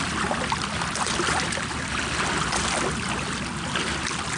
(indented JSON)
{
  "title": "Detroit, MI, USA - Soothing Waves on Belle Isle Beach",
  "date": "2013-04-19 10:30:00",
  "description": "This clip is a straight-through take of soothing waves washing ashore at Detroit's Belle Isle park. This approach is designed to present the field recording in its original, sparkling audiophile quality. I am lucky enough to currently have access to the amazing CROWN SASS stereo mic, which captures great audio motion as your subject (here its waves and light boating ambiance)moves from one channel to the other. This recording was made on the far tip of Belle Isle that points out towards Lake St. Clair, with the Crown MIC secured just 1-2 feet away from the water's edge. Wind screen and low cut were utilized to reduce wind noise. Was an ideal recording day, good warm weather with relatively little wind or airplane interference.",
  "latitude": "42.35",
  "longitude": "-82.95",
  "altitude": "180",
  "timezone": "America/Detroit"
}